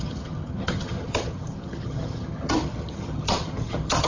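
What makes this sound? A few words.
packing tape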